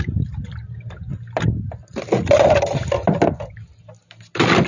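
Seawater splashing and sloshing against a small boat's hull, coming in a few louder surges over a low steady rumble.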